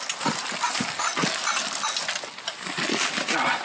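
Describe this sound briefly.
Scattered light knocks and rattles from a homemade chainsaw-engine scooter being wheeled and handled ready for starting. The engine is not yet running.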